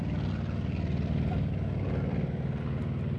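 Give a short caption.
North American B-25 Mitchell's two Wright R-2600 radial engines running at takeoff power through the takeoff roll and lift-off: a steady low engine note with a rapid crackle on top.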